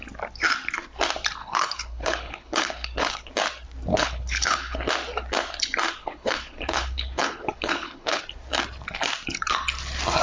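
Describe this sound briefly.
Close-miked eating of a soft bun topped with passion fruit pulp.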